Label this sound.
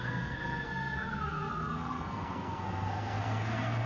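siren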